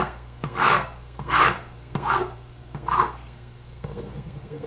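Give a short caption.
A pen scratching on paper.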